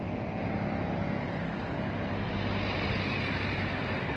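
Street traffic: vehicle engines running with a steady low hum and road noise.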